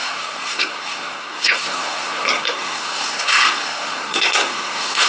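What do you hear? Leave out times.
A chef's knife dicing bell peppers on a wooden cutting board.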